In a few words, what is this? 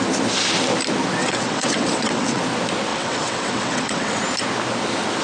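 metal parts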